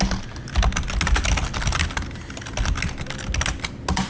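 Typing on a computer keyboard: a quick, irregular run of key clicks as a terminal command is entered.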